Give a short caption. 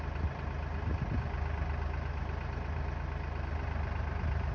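An engine running steadily.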